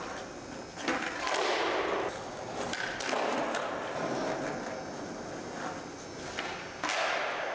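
Skateboard wheels rolling on a concrete garage floor in several runs, broken by a few sharp clacks of the board popping and landing.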